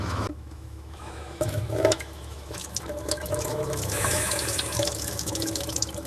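Kitchen tap running into a stainless steel sink, the stream splashing over hands as raw shrimp are rinsed under it.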